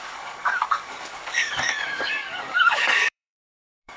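A woman's high-pitched, wavering squeals of excitement, muffled by a towel held to her face: a few short squeaks about a second in, then a longer squeal. The sound cuts off abruptly a little over three seconds in.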